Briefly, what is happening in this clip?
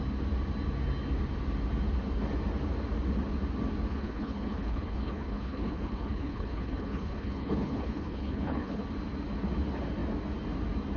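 Onboard running noise of a JR 209 series 500-subseries electric commuter train travelling at speed.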